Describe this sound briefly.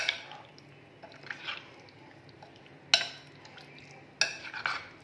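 Metal spoon stirring raw chicken through a thick yogurt marinade in a glass bowl.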